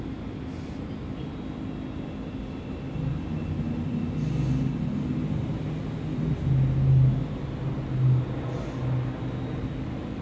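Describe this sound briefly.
Steady low mechanical hum with street traffic.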